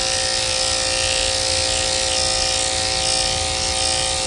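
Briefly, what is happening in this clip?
Electric dog grooming clippers running with a steady buzzing hum as they cut through a puppy's coat.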